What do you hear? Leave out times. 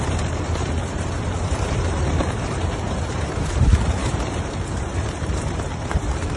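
Wings of a large flock of racing pigeons beating together as they burst out of their release crates and take off, a dense, continuous flutter.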